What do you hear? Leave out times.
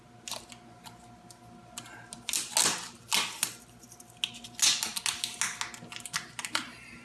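Clear packing tape being pulled off the roll in short jerks and pressed onto the edge banding of a laminate countertop: a string of sharp, crackling rips, some single and some in quick clusters, with quiet gaps between.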